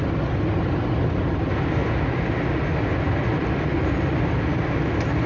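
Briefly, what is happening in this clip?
Horseshoe Falls rushing steadily, a heavy, unbroken wash of falling water with a deep rumble underneath.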